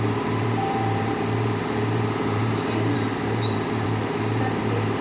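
Underfloor diesel engines of a Transport for Wales diesel multiple unit running beside the platform: a steady low hum that throbs about twice a second. A few faint, short, high chirps sound midway.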